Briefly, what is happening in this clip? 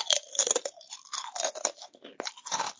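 Crispy yam chips being bitten and chewed: sharp, irregular crunches that come in clusters, one mouthful after another, with short pauses between.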